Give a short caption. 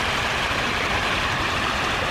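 A small, shallow stream running over stones, giving a steady trickling, rushing water sound.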